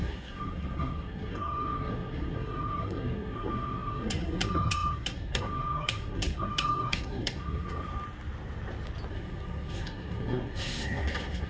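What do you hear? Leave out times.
Flatbed tractor-trailer backing up.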